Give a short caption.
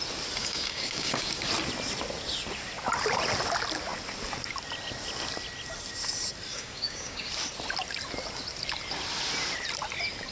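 Double-bladed kayak paddle dipping into the river with each stroke, giving repeated irregular splashes and drips of water as an inflatable packraft is paddled along.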